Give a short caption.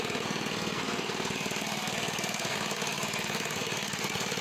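1976 two-horsepower Briggs & Stratton single-cylinder engine on a mini bike, running steadily at one speed and purring like a kitten.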